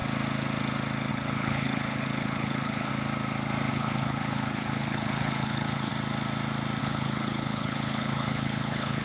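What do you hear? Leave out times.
FTG 7700E petrol generator's 13.5 hp engine running steadily at constant speed.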